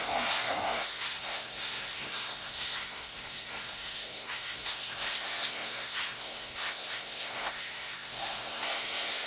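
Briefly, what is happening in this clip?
Dry vapor steam cleaner jetting low-moisture steam at about 250 °F from its nozzle: a steady, loud hiss that swells and eases a little as the nozzle is worked over the surface.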